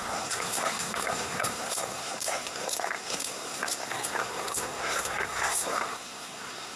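Whole dried red chillies being crushed with a stone pestle on a flat stone grinding slab (sil-batta): a run of irregular crisp crackles and crunches. It stops abruptly about six seconds in.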